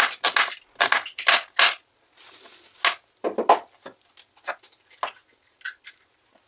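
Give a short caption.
Kitchen knife chopping onion on a cutting board.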